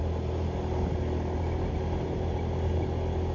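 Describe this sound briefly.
Motorcycle engine running steadily at cruising speed while riding along a road.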